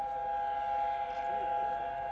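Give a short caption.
Peppercorn A1 steam locomotive 60163 Tornado sounding its chime whistle.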